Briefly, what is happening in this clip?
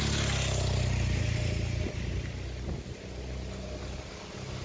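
Motorcycle passing close by.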